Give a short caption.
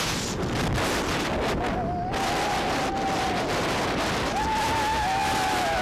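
Steel hyper roller coaster train running at speed, with a loud rush of wind on the microphone and the rumble of the train on its track. Riders' drawn-out screams rise and fall again and again over the noise.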